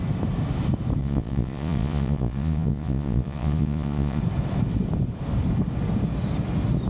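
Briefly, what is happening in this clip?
Steady low rumble of wind on the microphone and road noise from a vehicle travelling along a highway.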